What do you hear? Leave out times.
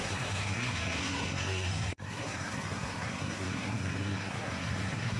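Busy street ambience: traffic running steadily.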